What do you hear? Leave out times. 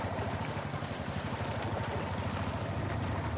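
Longtail boat engine running steadily with a fast, even throb.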